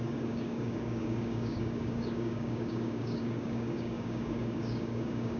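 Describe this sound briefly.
A steady low mechanical hum from a running appliance.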